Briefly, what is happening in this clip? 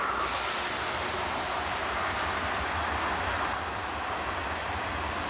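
Electric train passing close by, a steady loud noise of wheels on rails.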